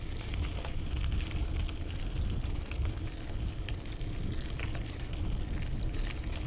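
Wind buffeting the microphone of a moving camera, a steady low rumble with a crackling hiss and scattered clicks over it.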